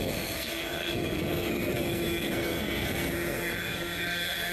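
Nitro (glow-fuel) RC model airplane engines flying overhead, a steady buzzing whine whose main tone gives way to a lower one near the end.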